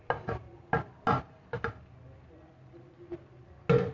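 A plate and a plastic spatula knocking and scraping against a nonstick wok as sautéed vegetables are tipped and stirred into rice: a string of short clicks and scrapes, a pause, then a louder cluster near the end.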